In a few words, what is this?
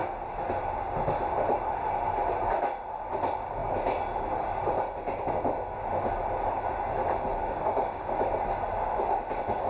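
train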